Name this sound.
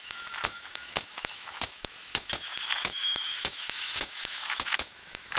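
rifle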